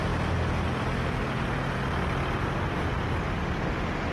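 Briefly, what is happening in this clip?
Street traffic.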